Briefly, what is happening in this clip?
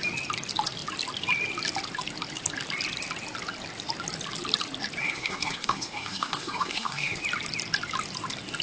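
Shallow stream flowing over stones: a faint, steady wash of water with frequent short high plinks.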